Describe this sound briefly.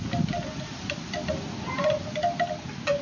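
Charcoal grill with squid cooking on it, giving sharp crackles and pops over wind noise on the microphone. A run of short ringing notes sounds throughout.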